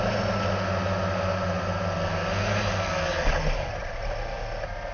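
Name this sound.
drone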